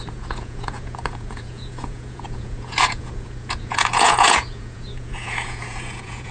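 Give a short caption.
Fingers tapping, scratching and rubbing on a cardboard matchbox of extra long safety matches: an irregular run of sharp taps and short scrapes, louder in a few clusters.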